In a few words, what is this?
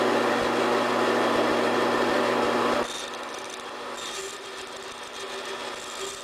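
bandsaw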